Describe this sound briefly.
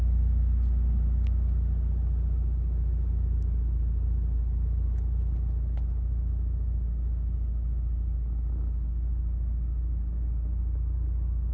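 A car engine idling: a steady low rumble that holds even throughout.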